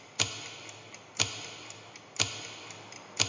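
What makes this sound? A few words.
clock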